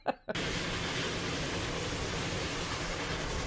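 Cab sound of Reading & Northern 2102, a 4-8-4 steam locomotive, working hard at speed. A steady, dense rush of noise starts about half a second in.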